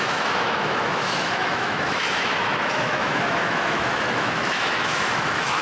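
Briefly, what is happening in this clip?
Loud, steady wash of noise from an ice hockey game in play, with no clear separate events.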